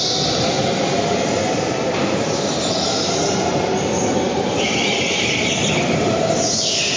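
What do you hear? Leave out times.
Go-kart driving on the track: a steady drone that rises and falls in pitch as it speeds up and slows, with a bright high hiss swelling several times.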